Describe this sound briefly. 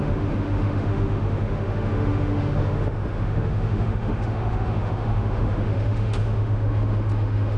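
Race car's engine heard from inside the stripped, caged cockpit, running hard under load and climbing in pitch as it revs up several times, with frequent short sharp knocks and rattles.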